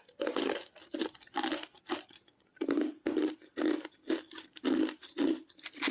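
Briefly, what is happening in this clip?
A person biting into and chewing hard clear ice: a rapid run of sharp crunches and cracks, broken by brief pauses between bites.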